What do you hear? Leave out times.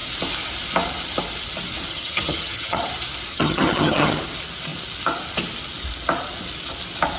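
Peeled beans frying in olive oil in a pan, a steady sizzle, while a wooden spoon stirs them and knocks against the pan.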